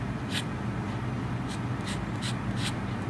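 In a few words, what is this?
fountain pen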